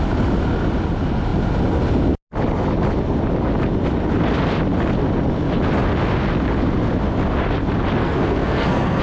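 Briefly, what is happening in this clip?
Steady rushing wind noise on the microphone.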